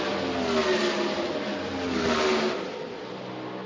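Car engine running at high revs, its pitch sliding slowly down, with swells of rushing noise; it fades near the end.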